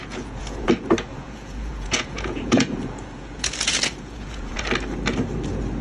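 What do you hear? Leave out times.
Tarot deck being riffle-shuffled.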